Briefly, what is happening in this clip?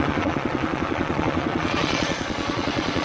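Single-cylinder diesel engine running steadily and driving a circular saw that rips mahogany boards, the cutting noise rising and falling over the engine's rapid, even beat.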